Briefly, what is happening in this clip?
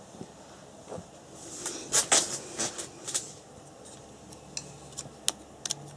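Light rubbing and scraping with scattered sharp clicks of small parts being handled while an RC buggy's plastic gearbox is worked on.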